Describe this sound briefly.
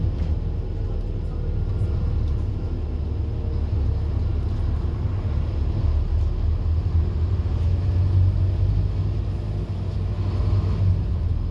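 A Scania N230UD OmniCity double-decker bus's five-cylinder diesel engine and drivetrain, heard from inside the bus as it pulls along the road.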